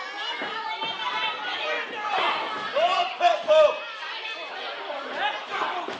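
Crowd of spectators chattering and calling out in a large hall, with a few loud, high-pitched shouts about two and a half to three and a half seconds in.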